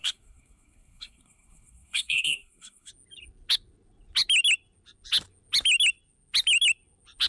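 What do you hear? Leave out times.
Sooty-headed bulbul (kutilang) calling.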